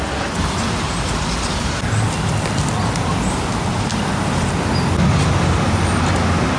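Low, uneven rumbling with a few faint clicks of scissors snipping an eggplant stem.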